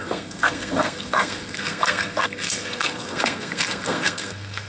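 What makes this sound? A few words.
frying pan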